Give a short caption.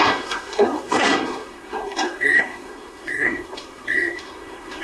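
Two knocks from the microwave oven's door being worked.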